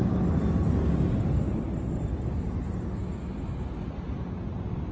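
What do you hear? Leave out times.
City street traffic, with cars and a bus driving past.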